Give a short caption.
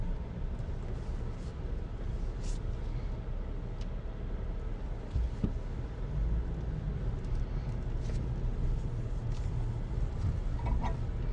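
Pickup truck driving slowly along an overgrown dirt trail: a steady low engine and drivetrain rumble, with a few short clicks and snaps.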